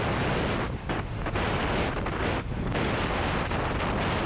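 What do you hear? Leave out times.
Wind buffeting a camera microphone during a mountain bike run.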